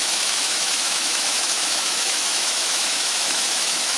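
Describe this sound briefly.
Falling water at a hot-spring pool: a small waterfall pouring in, and water spilling over the pool's stone rim onto rocks, giving a steady, even rush.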